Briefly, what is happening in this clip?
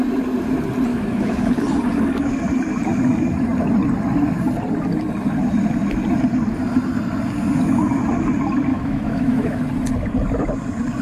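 Muffled underwater sound of bath water: a steady low rumble with soft gurgling, as heard with the ears or microphone submerged.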